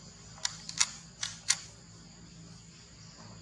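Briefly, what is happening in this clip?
Steady high-pitched insect drone.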